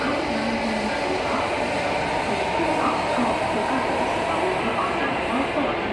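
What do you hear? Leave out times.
Running noise heard from inside a carriage of an Alstom Metropolis C830 metro train, with a motor whine that slowly falls in pitch.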